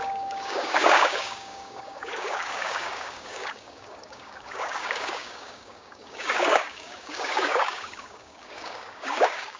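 Small waves lapping against a yacht's hull, a series of soft splashes about once a second.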